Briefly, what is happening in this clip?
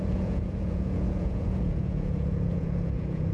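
Motorcycle engine running steadily at cruising speed, heard from the rider's seat with road and wind noise.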